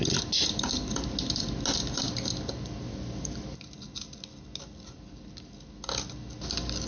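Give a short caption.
Scattered sharp clicks and scrapes of a utility-knife blade prying apart a SATA SSD's casing.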